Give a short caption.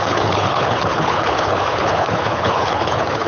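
Hornby OO gauge King class model steam locomotive running smoothly on the track, a steady whir of the motor with the rumble of wheels on rail.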